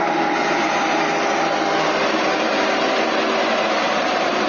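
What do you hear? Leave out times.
Sonalika 60 RX tractor's diesel engine running steadily under load as it pulls a fully loaded sand trolley.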